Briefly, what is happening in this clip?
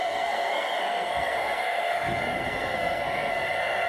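Steady whirring whine of a radio-controlled Hidromek 640WL wheel loader model's motors and hydraulics as it drives with a loaded bucket and raises the arm.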